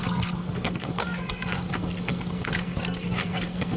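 Speedboat motor running steadily at speed, a continuous low hum under a rumble of water and wind, with voices over it.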